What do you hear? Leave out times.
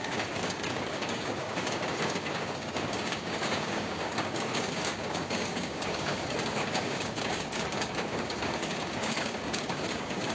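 Heavy rain falling steadily, a dense and even patter of drops on nearby surfaces.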